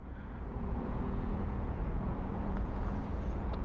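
Low, steady rumble of a running vehicle engine with a faint hum in it, building up over the first second and then holding steady.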